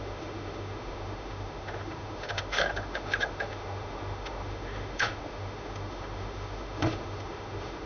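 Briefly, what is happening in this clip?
Handling clicks of a plastic USB-to-SATA adapter being pushed onto a 2.5-inch SSD's SATA connector.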